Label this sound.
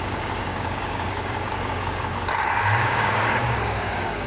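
diesel engine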